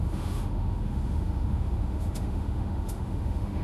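Steady low rumble of an SUV's engine and tyres, heard from inside the cabin as it rolls slowly and turns through a parking lot, with a couple of faint clicks about halfway through.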